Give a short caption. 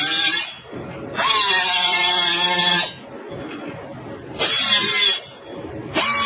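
Pneumatic right-angle die grinder with a sanding disc, run in about six short bursts, its whine rising and wavering as the disc bears on galvanized steel pipe to strip the zinc coating before welding.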